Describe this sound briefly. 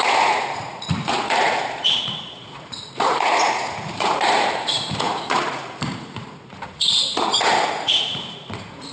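A squash rally.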